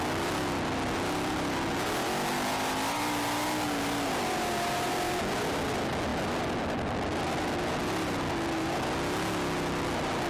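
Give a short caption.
Sprint car's V8 engine at racing speed, very loud from a camera mounted on the car.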